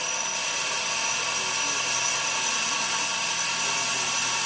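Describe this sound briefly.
CNC wire-cutting machine for foam and mineral-wool slabs running: the motor-driven wire loop runs over its pulleys as it cuts through a white slab, a steady whine with a high hiss.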